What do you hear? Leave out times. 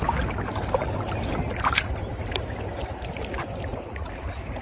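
Shallow seawater lapping and trickling among shoreline rocks, over a steady low rumble, with scattered light knocks.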